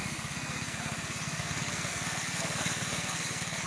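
Small vehicle engine running with a steady, fast, even chug while it drives through flood water over the road.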